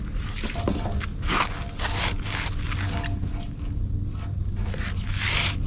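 Magnet-fishing rope being hauled in hand over hand, scraping across rubber gloves and the bridge's edge in a run of short, irregular rasps.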